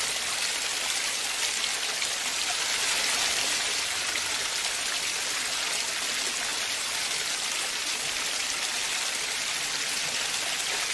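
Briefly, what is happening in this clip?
Small waterfall pouring onto rock: a steady hiss of falling, spattering water.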